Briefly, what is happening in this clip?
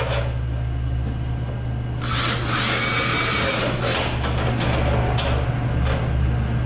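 Cordless drill with a 3/16-inch bit enlarging the rivet holes in the riveted K2 clutch-drum piston of a Mercedes 722.3 automatic transmission, cutting metal.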